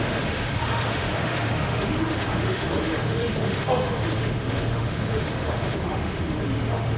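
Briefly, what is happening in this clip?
Two men talking indistinctly at a distance, with many quick camera-shutter clicks scattered throughout, over a steady low street hum.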